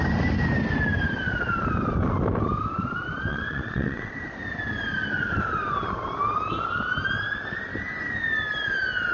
Soundscapes > Urban
Field Recording of a Police Siren.
City, Field-recording, Motorway, Police-Siren